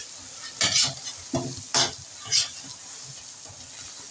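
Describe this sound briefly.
A metal utensil stirring food in a metal wok, clinking and scraping against the pan in clusters of sharp strikes, about twenty in all. A faint steady sizzle of simmering sauce runs underneath.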